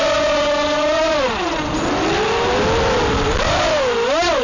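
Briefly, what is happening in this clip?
ZMR250 FPV quadcopter's brushless motors and propellers whining, the pitch swooping up and down again and again with the throttle, heard close from the camera riding on the quad.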